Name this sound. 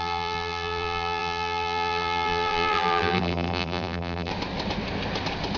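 train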